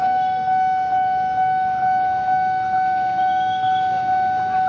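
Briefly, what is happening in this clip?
A level-crossing warning bell rings as one steady pitched tone pulsing in a quick, even rhythm.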